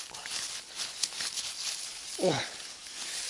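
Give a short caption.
Dry grass, stalks and twigs rustling and crackling as a hand reaches in, picks a mushroom and carries it through the undergrowth.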